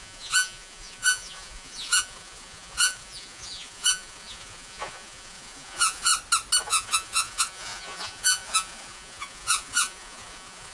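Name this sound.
dog toy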